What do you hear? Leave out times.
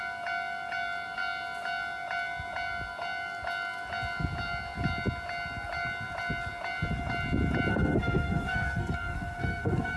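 Japanese railway level-crossing warning bell ringing in a fast, regular repeating clang.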